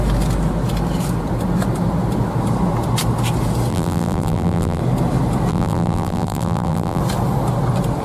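Steady low rumble of a car's engine and tyres heard from inside the cabin while driving, with a few faint clicks.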